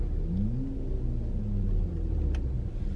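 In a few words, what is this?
car engine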